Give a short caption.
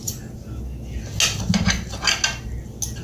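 A knife and fork scraping and clinking against a plate as cooked chicken is cut, in several short bursts of scraping with sharp clicks between them.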